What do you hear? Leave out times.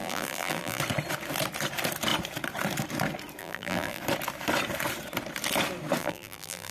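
Cardboard parcel being opened by hand: packing tape ripped and cardboard rustling and scraping, with scattered knocks as small wooden pieces are set down on a concrete floor.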